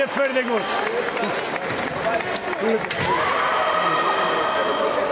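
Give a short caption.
Fencing hall sound: a steady murmur of voices, with rubber-soled shoes squeaking in short bursts on the piste and now and then a sharp knock.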